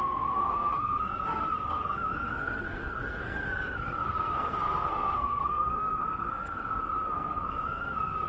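Wind rushing over the camera microphone in flight on a tandem paraglider: a steady rumble with a high whistle that wavers slightly in pitch.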